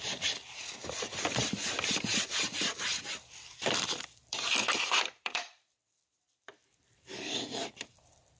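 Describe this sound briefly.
Handling noise on a phone's microphone: irregular rubbing and scraping with sharp knocks.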